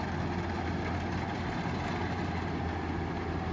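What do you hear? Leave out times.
Kubota DC-105X rice combine harvester running steadily while it cuts the crop, its engine giving a constant low hum.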